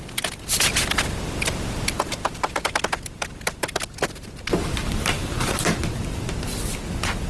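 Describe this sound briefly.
Thin mylar plastic sheet, a steel ruler and a utility knife handled on a workbench, the knife drawn along the ruler to cut the sheet.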